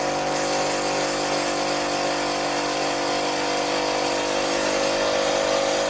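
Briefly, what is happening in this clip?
Mollar CIDR12150U 12-volt cordless impact driver driving an 8 cm screw into jati Belanda (Dutch teak) wood without a pilot hole.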